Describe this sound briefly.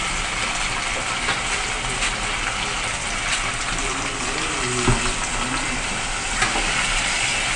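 Chicken and taro curry sizzling in a hot steel pot while water goes in and it is stirred.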